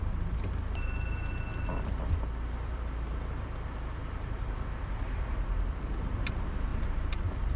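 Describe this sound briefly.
A car's engine and tyres heard from inside the cabin while driving: a steady low rumble.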